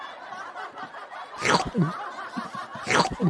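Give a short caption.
Snickering laughter.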